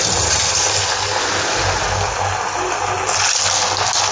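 Potato nuggets deep-frying in hot oil in a pan: a steady sizzling hiss of bubbling oil, with a louder spell of crackling about three and a half seconds in.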